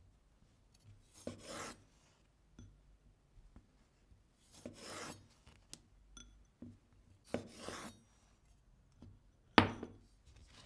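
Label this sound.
food preparation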